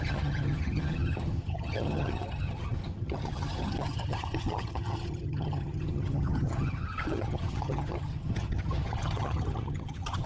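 Water splashing and sloshing as a hooked fish is reeled in to the side of a small boat, with handling knocks from the rod and reel. A steady low hum runs through the middle of the stretch.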